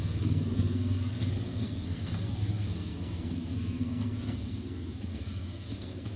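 Low engine rumble of a motor vehicle, strongest about half a second in and slowly fading away toward the end.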